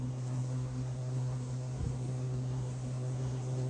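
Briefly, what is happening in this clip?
Pontoon boat's outboard motor running steadily at cruising speed, a constant low hum, with the rush of water from the wake and wind on the microphone.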